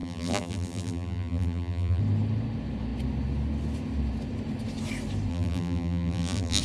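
Steady low hum with a low rumble that swells twice, and a few soft rustles of printed paper sheets being handled, one about half a second in and two more near the end.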